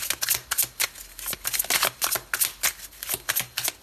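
A deck of tarot cards being shuffled by hand: a quick, irregular run of card clicks and riffles.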